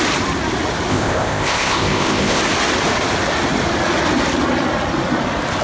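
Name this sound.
ocean waves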